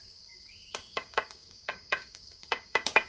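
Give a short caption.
Steel bricklaying trowel scraping wet mortar and tapping clay bricks as they are set.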